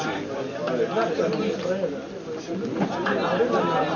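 Several people's voices talking and calling out over one another, with no single clear speaker.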